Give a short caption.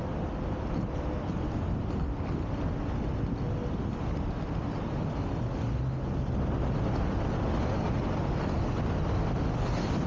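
Wind rumbling on the microphone over a steady wash of road traffic.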